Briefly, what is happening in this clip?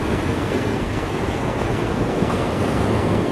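Small waves breaking and washing up a sand and pebble beach, the surf rising and falling with each wave.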